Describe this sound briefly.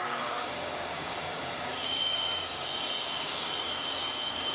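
A shop vacuum hooked to the saw's dust port starts with a short rising whine and runs steadily throughout.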